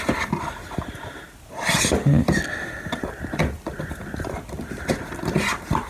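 Plastic DVD cases knocking, clicking and sliding against each other and the shelf as a box set is pushed in among them: a run of irregular taps and clicks, busiest about two seconds in.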